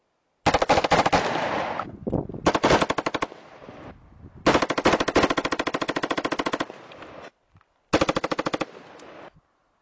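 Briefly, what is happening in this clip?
M-16 with a 4.5-inch barrel chambered in .223 Wylde firing on full automatic.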